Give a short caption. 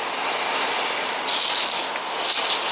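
Aluminium foil crinkling and rustling in uneven patches as it is handled.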